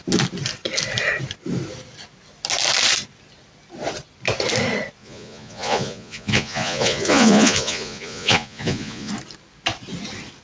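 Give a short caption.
Clear plastic protective film on a diamond-painting canvas crinkling and rustling as a plastic scraper is pushed over it and fingers press it down. It comes in irregular strokes.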